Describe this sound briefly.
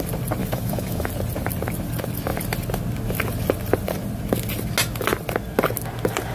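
Metal spoon stirring shaving foam into a slime mixture in a plastic cup.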